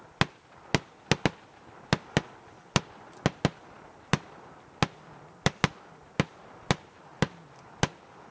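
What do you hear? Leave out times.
A multi-shot fireworks cake firing shot after shot.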